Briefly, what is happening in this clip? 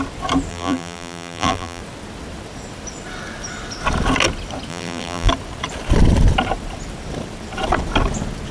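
Birds at a window feeder: irregular taps, knocks and scrapes as they land, shuffle and peck at seed.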